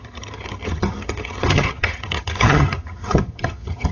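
Plastic card-box packaging being handled: a string of short clicks, knocks and crinkles, the loudest knock a little under three seconds in.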